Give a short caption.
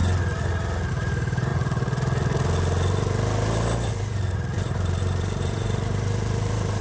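Motorcycle engine running under way, with steady wind and tyre noise over it. The engine note changes pitch a few times.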